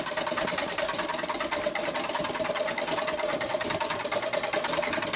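Wire whisk beating a thin egg-yolk mixture in a stainless steel bowl. The wires scrape and tick against the metal in a rapid, even rattle, with a steady ringing tone underneath.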